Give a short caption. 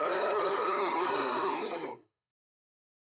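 Separate snippets of audio with sudden cuts between them.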